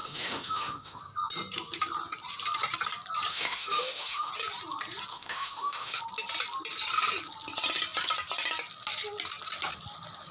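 Steel spatula repeatedly scraping and stirring a thick onion-yogurt masala in a metal kadai, with a steady sizzle of oil underneath as the paste fries until the oil separates.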